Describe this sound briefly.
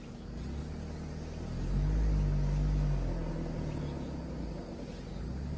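Mitsubishi Delica D:5's 2.2-litre clean-diesel engine pulling the van along a forest road, with a steady rumble of road noise.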